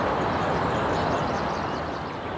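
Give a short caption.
Outdoor ambience: a steady rush of wind and distant background noise with scattered short bird chirps.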